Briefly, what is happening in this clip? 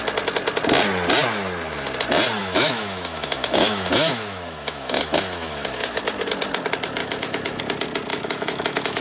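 KTM 50's small two-stroke engine warming up: a steady idle.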